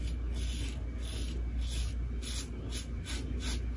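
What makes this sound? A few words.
safety razor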